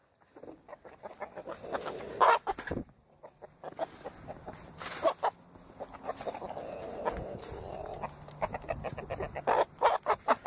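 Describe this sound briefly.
Chickens clucking with short irregular calls, mixed with scuffling and knocks close to the microphone.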